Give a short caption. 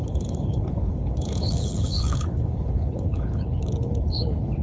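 Fishing reel ticking in irregular bursts of clicks as a hooked fish is played on the rod, over a steady low rumble.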